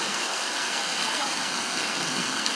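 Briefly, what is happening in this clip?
Steady heavy rain falling, an even hiss that holds at one level throughout.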